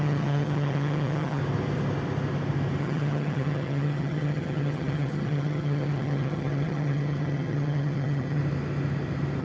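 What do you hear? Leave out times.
Heavy diesel equipment running with a steady low drone.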